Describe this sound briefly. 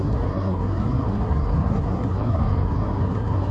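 Steady drone of a single-engine propeller plane in flight, heard from inside the cabin: a constant low propeller hum under engine and airflow noise.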